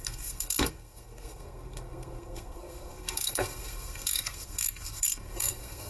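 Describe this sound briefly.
Socket ratchet with an extension clicking as it loosens the 13 mm thermostat housing bolts.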